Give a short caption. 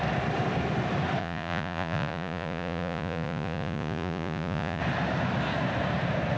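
Large football stadium crowd making a steady din.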